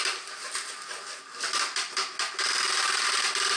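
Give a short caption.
Small motor of a battery-operated cat toy running with a steady hum while its wand circles and rattles under the fabric cover.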